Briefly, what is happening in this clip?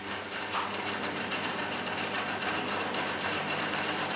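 Electric sewing machine stitching a straight seam through canvas.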